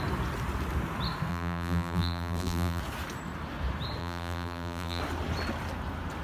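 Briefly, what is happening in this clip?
Soft water sounds of a kayak gliding through still floodwater among trees, over a steady low rumble.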